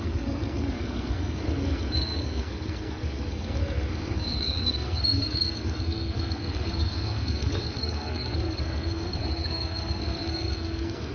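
Freight train of tank wagons rolling slowly past with a steady low rumble of wheels on rails. A thin, high wheel squeal sets in about four seconds in and holds for several seconds. A steady high-pitched whine runs underneath.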